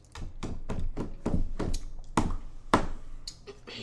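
Hands slapping or drumming on a tabletop: a quick run of about a dozen knocks, four or five a second, with the loudest knock about three seconds in.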